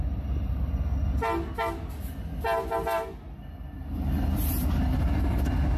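SD70ACe diesel locomotive approaching a grade crossing, its engine rumbling steadily while its chord air horn sounds two short blasts about a second in and a longer blast a second later. The rumble grows louder near the end as the locomotive draws level.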